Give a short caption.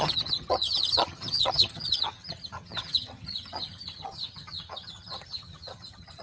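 Bantam chicks peeping.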